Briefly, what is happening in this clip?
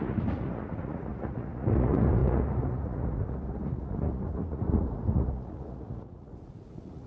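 Thunderstorm: steady rain with thunder rumbling.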